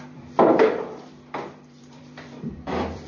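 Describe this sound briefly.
A tiled bathroom floor being washed by hand: water splashing and sloshing as a wet cloth scrubs the tiles, with a few knocks as the bucket and brush are handled, over a steady low hum.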